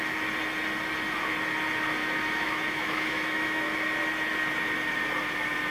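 Steady electrical hum over a faint hiss, unchanging throughout.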